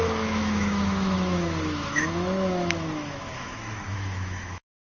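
Honda S2000's F20C four-cylinder engine through a decat pipe and HKS Hi Power exhaust, fading as the car draws away after a fly-by. The engine note falls, rises briefly about two seconds in and falls again, with two sharp clicks. The sound cuts off suddenly near the end.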